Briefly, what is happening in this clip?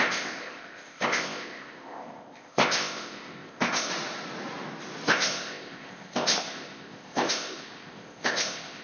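EPM 1050 pallet nailing machine driving nails into a wooden pallet with its pneumatic nailing heads.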